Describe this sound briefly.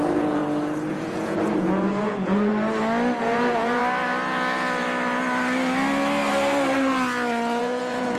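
Rally car engines being driven hard around a muddy dirt track, one car after another. The revs climb and fall again and again through gear changes and lifts.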